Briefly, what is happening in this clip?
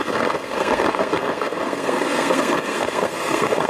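Sped-up recording of a vehicle driving on a gravel track: a dense, crackling rush of engine, tyres on loose stones and body rattle.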